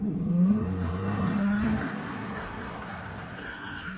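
Pontiac Firebird doing a burnout: the engine is held at high revs, climbing about half a second in, while the rear tyres spin and squeal.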